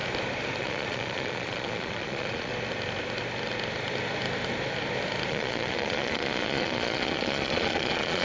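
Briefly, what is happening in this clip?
Motorcycle engine running at road speed with wind and road rush, heard from a camera mounted on the moving bike.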